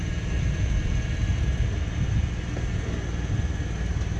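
Jeep Wrangler engine running steadily as the Jeep crawls over a rock ledge.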